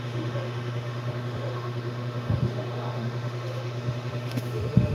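Steady low electrical hum with a faint buzz, with a couple of soft knocks near the end.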